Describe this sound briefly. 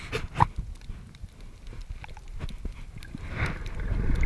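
Muffled underwater sound picked up by an action camera in its waterproof housing while a snorkeller swims.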